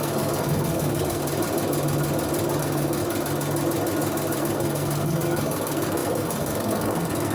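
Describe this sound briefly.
Motorised drain-cleaning machine running, spinning a spiral spring cable as it is fed down a clogged floor drain.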